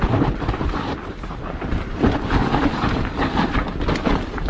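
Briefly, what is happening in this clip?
Salsa Rustler full-suspension mountain bike descending a muddy trail: tyres working through mud with constant rattles and knocks from the bike over rough ground, and a steady rumble of wind buffeting the microphone.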